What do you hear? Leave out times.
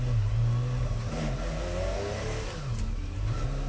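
1968 Porsche 911 race car's air-cooled flat-six revving as it pulls away after a pit stop and accelerates down the pit lane, heard from inside the cabin. The revs drop and climb again several times as the driver shifts up through the gears.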